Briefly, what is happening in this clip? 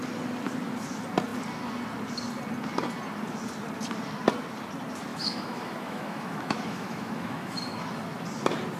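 Tennis ball being struck by rackets and bouncing on a hard court in a rally.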